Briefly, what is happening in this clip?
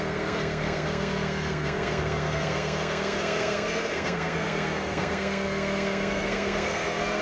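Volvo 850 BTCC race car's 2-litre five-cylinder engine driven hard on track.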